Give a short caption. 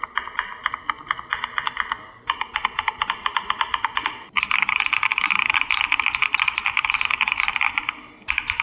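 Typing on an EPOMAKER TH80 SE gasket-mounted, foam-dampened mechanical keyboard with pre-lubed Epomaker Flamingo linear switches.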